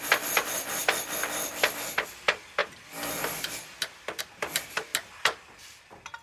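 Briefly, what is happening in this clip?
Hand tools knocking and scraping on bricks.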